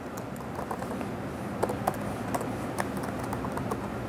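Typing on a computer keyboard: a faint, irregular run of quick key clicks.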